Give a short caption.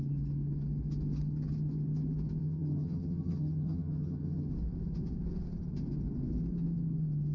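Rally car's engine pulling hard along a gravel stage, heard from inside the cabin, with scattered ticks of gravel against the car.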